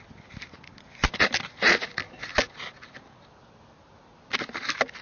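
Handling noise on a phone's microphone: fingers rubbing and knocking against the phone, in two clusters of sharp clicks and rustles with a quieter stretch between.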